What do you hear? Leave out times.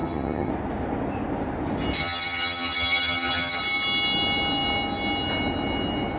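Altar bells rung in three bursts of bright metallic ringing.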